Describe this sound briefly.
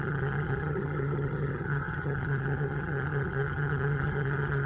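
Ford Crown Victoria race car's V8 engine running hard, heard from inside the cabin.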